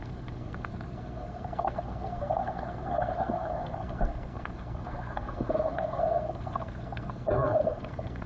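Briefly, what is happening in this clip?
Muffled underwater water sound picked up by a submerged camera while snorkelling.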